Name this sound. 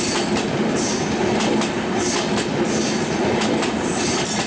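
passenger train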